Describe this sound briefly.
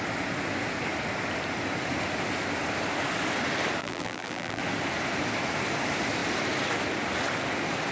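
Ocean surf: small waves breaking offshore and washing up a shallow sandy beach, a steady continuous wash.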